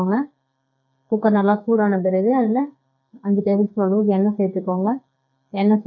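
A woman's voice talking in short phrases, with a steady electrical hum underneath.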